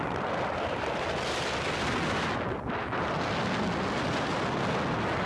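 Wind buffeting the camera microphone: a loud, steady rumbling hiss that dips briefly about two and a half seconds in.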